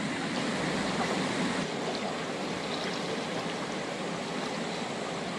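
Steady rushing of a shallow river's flowing water.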